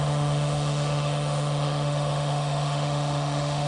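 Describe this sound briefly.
Competition pulling tractor's engine under heavy load during a pull.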